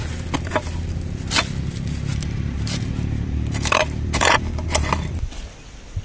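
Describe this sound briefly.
A small hand hoe digging and scraping into dry, stony soil and tossing it. It makes scattered sharp strikes.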